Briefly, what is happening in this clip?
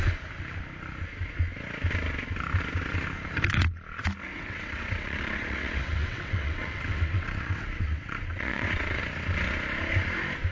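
Dirt bike engine running while riding a sandy single-track trail, its sound rising and falling.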